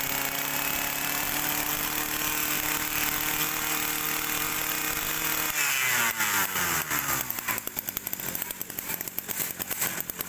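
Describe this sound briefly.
Kioritz 34cc two-stroke brush cutter engine running roughly at idle.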